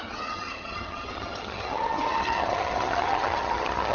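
Soft audience applause, with young children's voices calling out together over it in the first couple of seconds.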